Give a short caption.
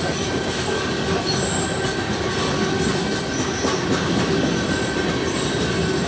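Freight train of open-top coal hopper cars rolling steadily past at close range: a continuous heavy rumble and rattle of the cars, with short high-pitched wheel squeals coming and going and the clack of wheels over the rail joints.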